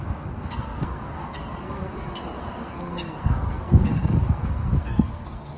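A goose honking repeatedly: about six short, evenly spaced calls a little under a second apart, over a low rumble that grows louder from about midway.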